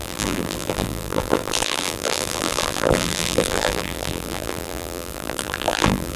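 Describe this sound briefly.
Cardboard trading-card hobby box being handled and opened.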